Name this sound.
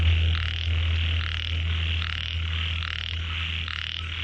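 frog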